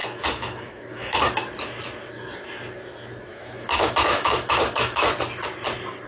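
A metal spoon knocking against a thin plastic cup as whipped cream is shaken off it: a few light clicks about a second in, then a quick run of sharp taps for about a second and a half near the middle.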